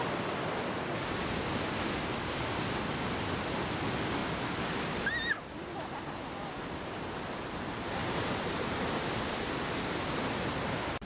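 Powerful river rushing through a narrow channel: a steady roar of white water. There is a brief high chirp about halfway through, and the roar drops away sharply near the end.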